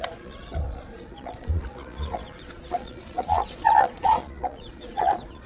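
Hen clucking in short repeated calls, mostly in the second half, with a sharp tap near the start as an egg is knocked against a brick wall.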